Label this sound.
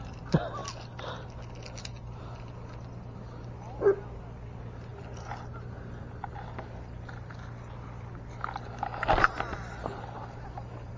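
dog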